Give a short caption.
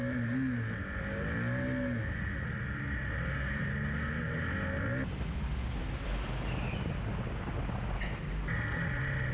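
Motorcycle engine revving and accelerating, its pitch rising and falling again and again, heard in several spliced-together passes with abrupt changes at each cut.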